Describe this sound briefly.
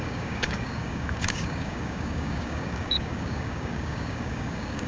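Handling noise from a handheld camera carried on foot: a steady low rumble with a few scattered clicks and scuffs.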